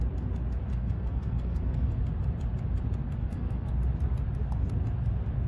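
Indian peafowl pecking food off concrete, its beak tapping in quick, irregular ticks, several a second, over a steady low rumble.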